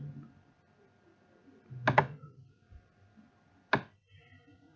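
Computer mouse clicking: a quick double click about two seconds in and a single click near four seconds.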